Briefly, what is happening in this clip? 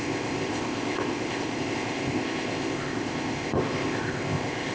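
Kitchen tongs knocking against a frying pan while chicken wings are tossed: a few scattered clicks.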